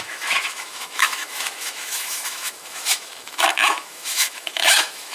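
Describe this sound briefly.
A fabric checkbook wallet being handled and folded shut, with rustling and scraping and a few sharp clicks.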